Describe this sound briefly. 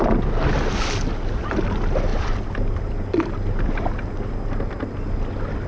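Wind on the microphone and small waves lapping against a bass boat's hull.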